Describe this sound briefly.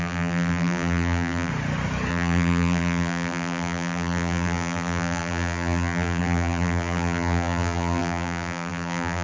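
Heavy rain pouring steadily, with the engines of cars driving through the flooded street running underneath.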